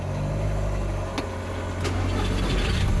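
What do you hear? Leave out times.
Audi TT 8J's 2.0 TFSI (BWA) turbocharged four-cylinder petrol engine being started.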